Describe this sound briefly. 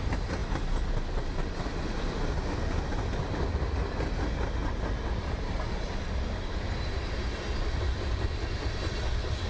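Freight train of gondola cars rolling past close by.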